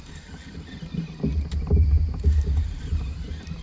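Handling noise in a kayak: uneven low rumbling knocks from the hull and the rod being worked, loudest around the middle, with one sharp click a little before two seconds in.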